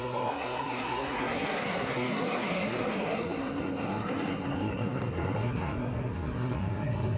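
Four F-16 Fighting Falcon jets of the USAF Thunderbirds flying past in formation: loud, steady jet engine noise with a slow sweeping whoosh moving through it, growing slightly louder as they pass.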